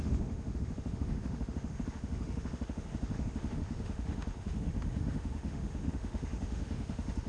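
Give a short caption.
Motorcycle engine revving hard.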